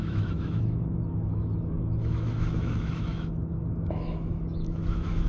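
Baitcasting reel cranked in three short spells, each a whirring hiss, over a steady low hum.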